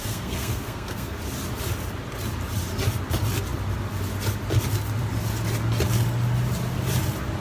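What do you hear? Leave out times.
Bread dough being kneaded by hand on a tabletop: irregular knocks and thumps of hands and dough against the table over a steady low rumble.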